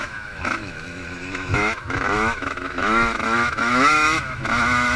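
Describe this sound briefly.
Yamaha YZ85 two-stroke motocross bike being ridden hard, the engine revving up and shifting, its pitch climbing and dropping again and again, heard from the rider's helmet.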